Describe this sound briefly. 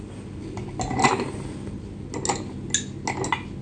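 Wooden Montessori spindles knocking into the compartments of a wooden spindle box, one at a time.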